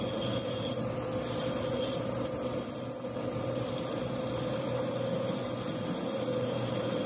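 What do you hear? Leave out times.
Metal lathe turning a motorcycle magneto coil housing while the cutting tool takes off metal, cutting away the old weld to free the worn part: a steady machine hum with a thin high whine.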